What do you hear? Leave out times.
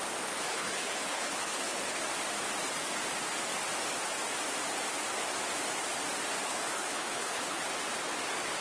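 Fast water rushing through an open sluice gate: a steady, dense roar with no breaks.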